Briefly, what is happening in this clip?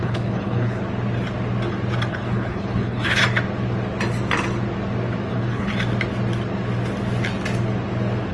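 Gold foil seal being peeled and torn off a glass Nutella jar: scattered crinkles and short rips.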